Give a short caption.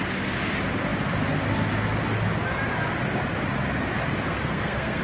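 Airbus A320neo airliner with Pratt & Whitney PW1100G geared turbofan engines passing overhead.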